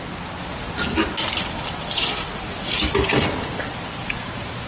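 A bicycle being lifted and handled, its metal frame and parts clattering and rattling in two short bursts, about a second in and again around three seconds in.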